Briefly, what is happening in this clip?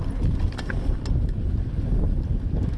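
Wind rumbling over the microphone of a camera riding on a mountain bike descending a dirt trail, with tyre noise on the dirt and frequent clicks and rattles from the bike over bumps.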